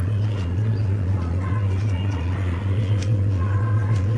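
Ferris wheel's drive machinery running with a steady low hum, with a few light clicks and faint distant voices.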